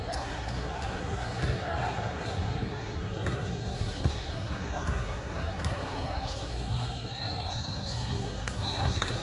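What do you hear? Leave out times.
Basketball bounced on a hardwood gym floor.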